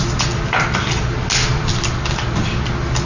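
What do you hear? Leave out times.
Occasional sharp single clicks from a computer keyboard, about a dozen at uneven spacing, over a steady low hum.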